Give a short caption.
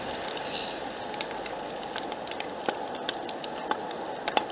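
Egg frying in oil in a stainless steel fry pan on a backpacking gas stove: a faint steady sizzle with scattered crackles and pops.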